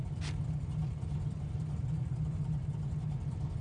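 Steady low drone of a car running, heard from inside the cabin, with a brief short noise about half a second in.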